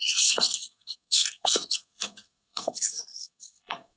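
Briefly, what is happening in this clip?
A sheet of origami paper crinkling and crackling between the fingers as a corner is lifted, folded up and creased: a scatter of short, irregular crackles.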